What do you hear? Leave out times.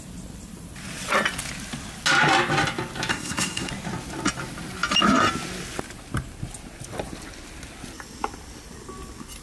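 Metal pots and utensils clattering and knocking at intervals.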